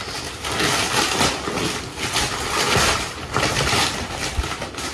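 Gift-wrapping paper being torn open and crumpled by hand: a run of crackly rips and rustles, the loudest rip about three seconds in.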